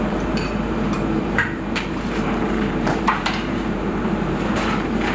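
A few sharp knocks and clinks of bowls and utensils being handled on a stainless-steel kitchen counter, over a steady background hum.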